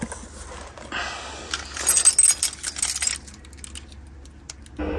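A bunch of car keys on a key fob jangling in a hand, with a cluster of bright metallic clinks about two to three seconds in. Near the end a steady hum starts suddenly.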